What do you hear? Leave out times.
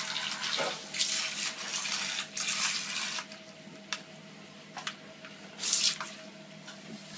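Water splashing and sloshing in a bathtub in short bursts around a small toy submarine, over a steady low hum.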